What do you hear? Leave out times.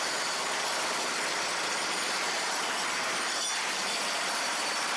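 Loud, steady machinery noise that runs without pause or change in pitch.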